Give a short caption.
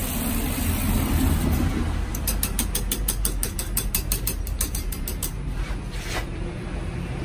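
Handheld milk frother running in a stainless steel mug.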